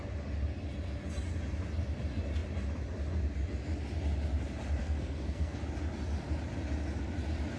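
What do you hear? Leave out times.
Freight cars of a heavy mixed freight train, boxcars and covered hoppers, rolling past close by: the steady rumble of steel wheels on rail.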